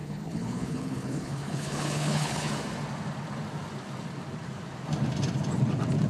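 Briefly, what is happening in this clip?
Car engine heard from inside the cabin, revs rising as it pulls up a steep street.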